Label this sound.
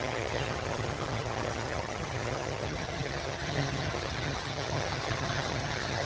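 river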